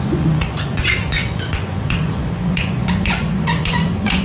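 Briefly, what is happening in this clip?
Kitten squirming on its back in a corrugated-cardboard scratcher, its claws and body catching on the cardboard.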